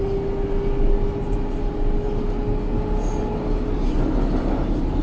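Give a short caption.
R142A subway car with its air-conditioning off, its traction motors giving a steady whine under a rolling rumble.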